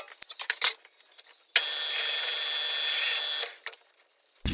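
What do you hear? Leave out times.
Metal lathe drilling into a steel workpiece from the tailstock.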